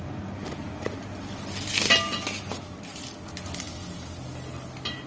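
Curry leaves frying quietly in hot oil in a pan. About two seconds in there is a single ringing clink, with a few light clicks around it.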